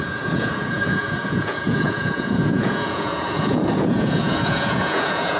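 Andrew Barclay industrial saddle-tank steam locomotive drawing in slowly, its exhaust beating about three times a second and growing louder as it comes closer. A faint steady squeal and a few clanks sound over the beat.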